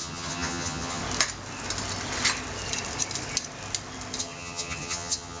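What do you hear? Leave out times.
Hot oil sizzling steadily around a patty of shredded batter shallow-frying in a nonstick pan, with scattered sharp crackles and pops.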